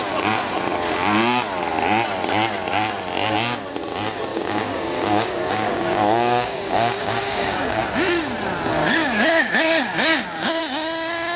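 Small two-stroke engines of radio-controlled trucks revving up and down as they drive. The pitch rises and falls again and again, with more than one engine heard at once.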